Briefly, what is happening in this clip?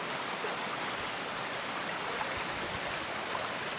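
Shallow seasonal waterfall rushing over a flat rock bed, a steady rush of water.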